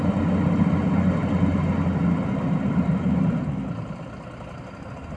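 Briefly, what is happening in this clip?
Heavy diesel engines of hydraulic excavators and a tipper truck running.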